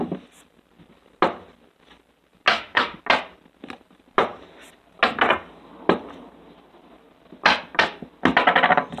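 A plastic fidget stick knocking and clacking in the hands as it is flipped and caught during failed trick attempts: about ten separate sharp knocks, with a quick run of clicks near the end.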